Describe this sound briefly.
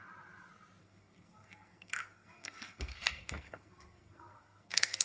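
Kitchen handling sounds: scattered clicks and knocks of bottles, a bowl and utensils being picked up and set down on a countertop.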